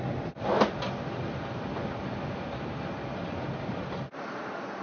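Steady rushing cabin noise inside a Boeing 747-400 at the gate, with the air conditioning running. About a second in there is one short, loud bump-like noise. The sound drops out briefly just after half a second and again near the end.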